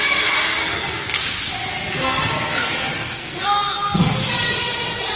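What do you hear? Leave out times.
Several voices chattering in a large, echoing gym hall, with repeated thuds of balls bouncing on the floor.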